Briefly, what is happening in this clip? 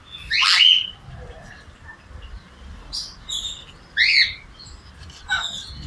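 Sun conures calling.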